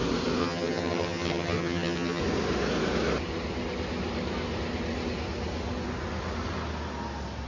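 Tanker truck's engine running steadily close by. About a third of the way in the sound drops suddenly to a quieter, more distant rumble.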